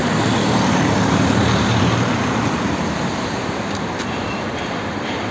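Steady rumble of passing road traffic, swelling about one to two seconds in and then easing off.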